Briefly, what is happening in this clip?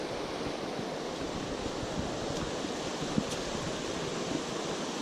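Rushing river water in several spliced stretches: lighter splashing first.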